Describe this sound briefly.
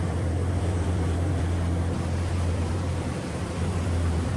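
Car ferry Harukaze under way: the steady low drone of its engines under a continuous rushing noise of wind and passage, the low hum swelling and easing slightly.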